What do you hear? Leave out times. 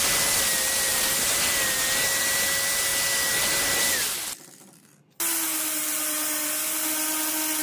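Power sander with a round sanding disc running steadily against a strip of hardwood: a steady whine over a rough sanding hiss. The sound breaks off abruptly and resumes a few times.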